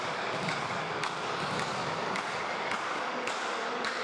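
Sharp knocks in a steady beat, about two a second, from spectators keeping a rhythm, over the hum of the crowd in a reverberant sports hall.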